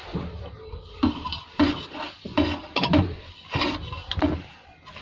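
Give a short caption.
Hand kneading and mashing a soft mawa and maida dough in a steel paraat: irregular rubbing and pressing with many short knocks against the metal plate.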